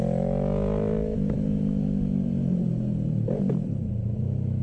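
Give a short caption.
Yamaha YZF-R3's parallel-twin engine through an aftermarket M4 exhaust, heard onboard while riding.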